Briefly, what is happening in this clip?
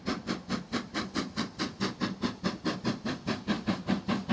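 GWR Manor class two-cylinder steam locomotive No. 7822 pulling away with a train, its exhaust chuffs quickening steadily and growing louder as it comes closer.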